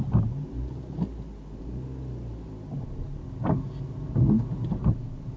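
Inside a car: the engine runs at low revs as the car rolls slowly along a wet street, with a few faint knocks.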